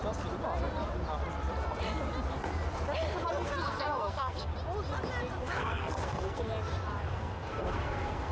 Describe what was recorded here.
winter evenig, snow, children and parents sledging in the dark